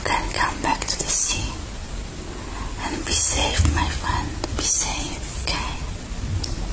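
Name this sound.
whispering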